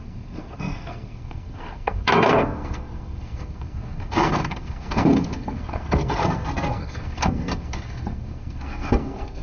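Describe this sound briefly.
Metal clanks and knocks from hand tools on steel tractor-seat mounting parts, one of them ringing briefly, over a steady low hum.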